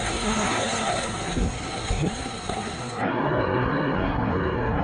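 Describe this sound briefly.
Loud, steady rushing of big-volume whitewater rapids, with waves splashing against the kayak and wind buffeting the action camera's microphone.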